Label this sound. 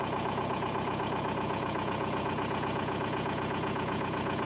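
diesel engine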